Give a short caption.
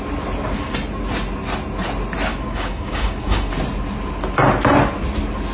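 Light taps and rubbing as chopped rosemary is brushed by hand off a cutting board.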